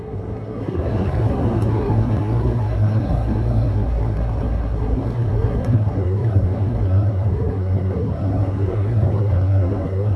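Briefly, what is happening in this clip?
Cockpit noise of a Bombardier Challenger 350 business jet in flight on approach: a steady, loud rush of airflow with a low hum.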